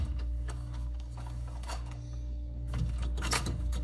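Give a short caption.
Plastic toy model cars being handled on the glass shelves of an open refrigerator.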